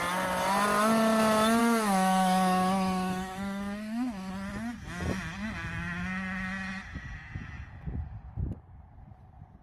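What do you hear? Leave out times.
Small KTM dirt bike engine revving up and down as it rides across a grass field, the pitch rising and falling with the throttle.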